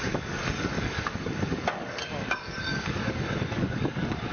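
Ironworker (combined punch and shear) running, with a steady machine rumble and several sharp metallic clanks, some followed by a brief ringing, as it shears steel stock and cut pieces drop.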